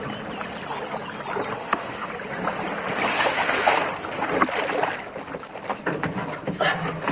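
Water splashing and sloshing as a large carp in a landing net is lifted from the water into a boat. Louder surges of splashing come about two and a half to three and a half seconds in and again near the end, with scattered knocks of handling.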